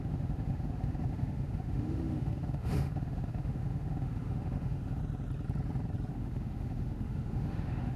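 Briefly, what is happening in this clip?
Motorcycle engines idling steadily while the bikes stand waiting.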